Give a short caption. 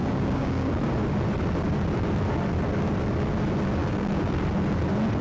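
Loud, steady car engine and road noise heard from inside the cabin at speed through a dashcam's microphone.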